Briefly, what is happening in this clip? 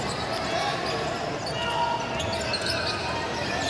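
A basketball being dribbled on a hardwood gym floor during live play, under a steady murmur of crowd chatter.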